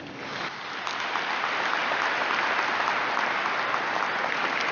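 Audience applauding, the clapping building up about half a second in and then holding steady.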